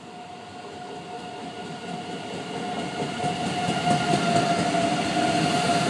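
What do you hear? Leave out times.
ICE 3 high-speed electric train passing through a station at slow speed, held to about 40 km/h by what the uploader takes to be a caution signal.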